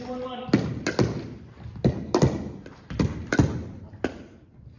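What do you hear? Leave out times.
Indoor pickleball play: repeated short knocks of paddles hitting the plastic ball and the ball bouncing on a hardwood gym floor, scattered irregularly, with indistinct voices in a large, hard-walled gym.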